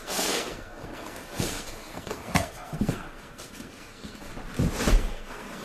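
Cardboard shipping case being handled and slid off a stack of card boxes: cardboard scraping and rustling with irregular knocks, and a heavier thump about four and a half seconds in.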